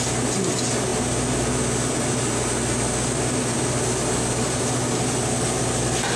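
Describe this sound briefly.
Metal pans and utensils clinking and clanking now and then on a commercial gas range, a few sharp knocks at a time, over a steady low hum of kitchen ventilation.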